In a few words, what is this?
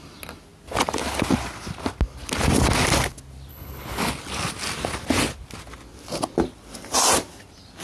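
handling noise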